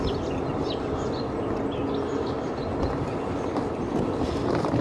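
E-bike ride on a canal towpath: steady rolling and wind noise with a faint hum, and birds chirping briefly in the first couple of seconds.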